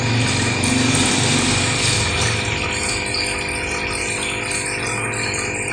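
Aquarium running: a stream of air bubbles and the water moved by a submersible filter pump, an even bubbling wash over the pump's steady hum, a little louder in the first couple of seconds.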